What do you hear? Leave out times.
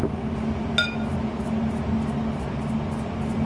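A glass mixing bowl clinking now and then, a dozen or so light knocks scattered through, each with a short ring, over a steady low hum.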